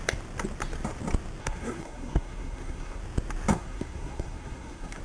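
Computer mouse clicking at an irregular pace, a dozen or so sharp single clicks, over a steady low hum.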